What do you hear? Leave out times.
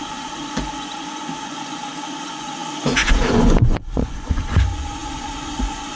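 Newly installed Fluidmaster 400 toilet fill valve refilling the tank: a steady hiss of inflowing water with a faint steady whistle.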